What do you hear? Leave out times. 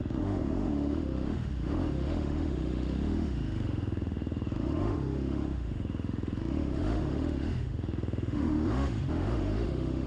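Off-road motorcycle engine running hard under constant throttle changes, revving up and dropping back again and again, with clattering knocks from the bike over rough ground.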